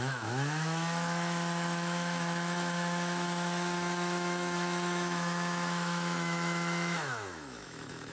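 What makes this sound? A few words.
chainsaw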